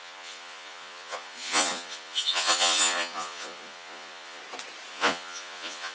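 Metal kitchen utensils clinking and scraping against pots and dishes: scattered light clicks, a dense run of clatter about one and a half to three seconds in, and a single sharp knock a little later.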